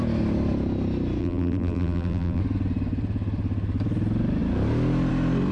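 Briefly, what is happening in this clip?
Kawasaki KFX 700 quad's V-twin engine running under way, its pitch rising and falling again and again as the rider opens and closes the throttle.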